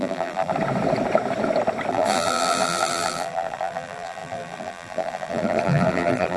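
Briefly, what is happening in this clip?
A scuba diver breathing through a regulator underwater.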